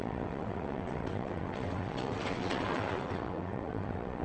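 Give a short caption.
AAV-7A1 amphibious assault vehicle's diesel engine running steadily while the tracked vehicle drives slowly across a steel deck.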